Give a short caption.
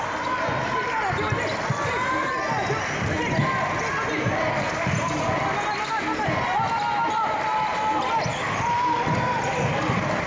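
Basketball being dribbled on a hardwood court in a large hall, under steady chatter and shouts from players and spectators.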